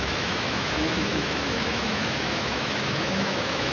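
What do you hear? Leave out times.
A steady, loud hiss fills the whole stretch.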